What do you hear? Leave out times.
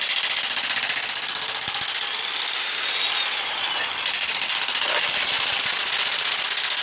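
A 75-pound corded electric Makita demolition hammer with a spade bit breaks up compacted soil.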